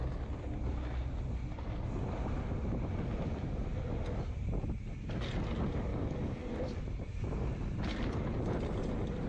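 Loud, steady wind rush buffeting the microphone of a mountain biker's camera at riding speed, with a low rumble under it and a few short hissing swells.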